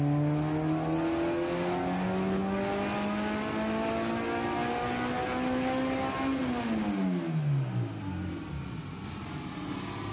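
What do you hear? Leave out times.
Honda K20A3 four-cylinder engine making a full-throttle dyno pull.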